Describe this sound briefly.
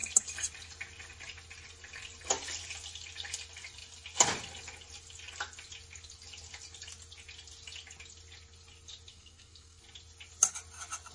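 Metal fork clinking now and then against a stainless steel bowl as fried chicken pieces are moved about, over a steady low hum.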